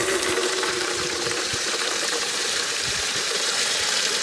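Two outdoor taps running full, their streams splashing steadily into plastic buckets, one fed straight from the mains pipe and the other from the outlet of a stainless-steel whole-house water filter. A faint steady hum sits underneath.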